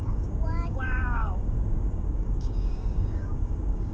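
Steady low road and engine rumble inside a moving car's cabin, with a young child's short high-pitched vocal sound about a second in and a fainter one near the end.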